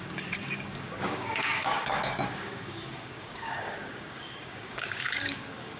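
Eggs being cracked on a glass measuring jug and dropped in: short sharp taps of eggshell on glass in quick clusters, about one and a half seconds in and again around four and a half seconds in, with a soft wet drop of egg into the jug.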